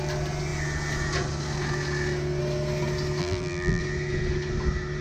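Kubota U55-4 mini excavator's diesel engine running steadily while it drives an MTL XC5 hydraulic brush cutter, with a whine that comes and goes and a few sharp cracks.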